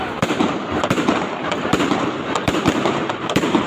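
Fireworks going off: a rapid, irregular run of sharp bangs and pops, a few each second, over a continuous crackling haze.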